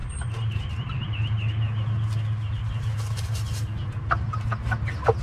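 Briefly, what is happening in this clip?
Backyard hens clucking.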